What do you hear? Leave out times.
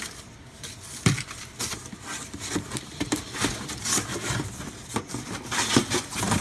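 A cardboard box being unpacked and a replacement electric heating element handled: scattered knocks, scrapes and rustling, broken by sharp clicks.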